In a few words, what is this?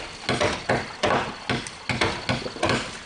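knocking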